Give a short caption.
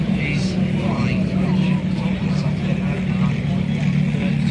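Race car engines running on the circuit as a steady drone under crowd chatter.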